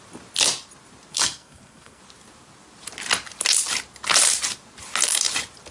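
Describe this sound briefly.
Slime being handled by hand.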